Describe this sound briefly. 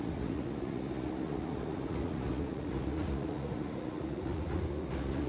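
An MTR Island Line Metro-Cammell M-Train electric multiple unit running along the platform as it leaves the station, a steady rumble with a humming tone and occasional light clicks.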